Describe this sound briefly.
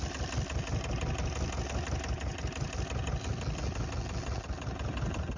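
Fishing boat's engine running steadily with a fast, even throb.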